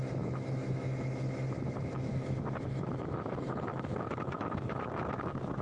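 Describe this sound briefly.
Twin 15 hp outboard motors running steadily with the boat under way, a constant engine drone over the rush of water from the hull and wake.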